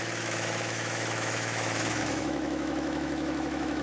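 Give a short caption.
Someca 1300 DT tractor's six-cylinder diesel engine running as it drives.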